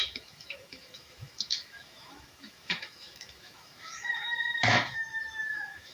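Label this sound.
bird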